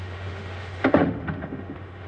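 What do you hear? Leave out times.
Steady hiss and crackle with a low hum from an old film soundtrack.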